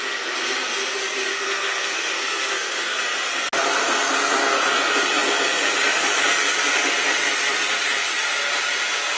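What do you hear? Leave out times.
Rivarossi HO-scale model N&W Y6b 2-8-8-2 locomotive running on track: a steady whirring hiss of its electric motor and gearing, with the wheels rolling on the rails.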